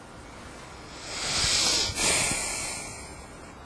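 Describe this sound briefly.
A deep breath.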